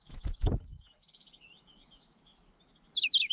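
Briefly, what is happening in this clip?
Small songbirds chirping.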